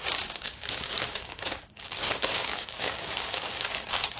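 Plastic packaging of craft kits crinkling and rustling as it is handled, with a short pause about two seconds in.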